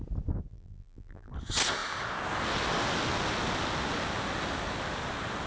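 Aerotech I-300 high-power rocket motor igniting with a sudden loud crack about one and a half seconds in, then a steady, loud rushing roar of the motor burn and air rushing past as the rocket climbs, heard from a camera riding on the rocket. Before ignition, gusts of wind buffet the microphone.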